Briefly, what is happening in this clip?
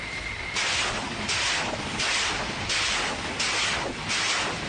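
RBU-6000 Smerch-2 anti-submarine launcher firing a salvo of RGB-60 rocket depth charges.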